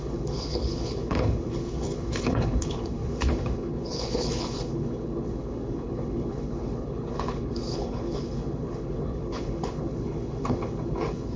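Three sharp knocks about a second apart, from hands moving at the table right by the camera, over a steady low hum in the room.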